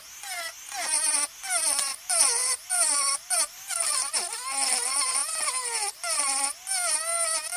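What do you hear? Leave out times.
Dremel rotary tool on low speed with a small sanding drum, grinding hardened JB Weld bedding overspill out of a rifle stock's magazine well. Its whine wavers up and down as the drum bogs against the work, with scraping clicks.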